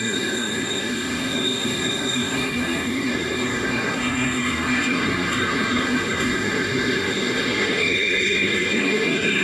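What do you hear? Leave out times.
CNC vertical milling machine taking a finishing cut on a metal motorcycle triple-tree plate.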